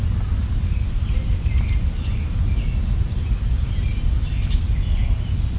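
Steady low outdoor rumble, with faint, scattered chirps of small birds in the background.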